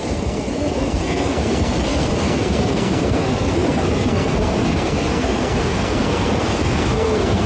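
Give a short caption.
Surf breaking and washing over the shallows at a river mouth, a steady rushing of waves, with wind buffeting the microphone.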